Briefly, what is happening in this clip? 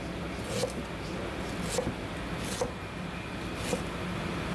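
Chef's knife slicing fresh ginger root on a cutting board.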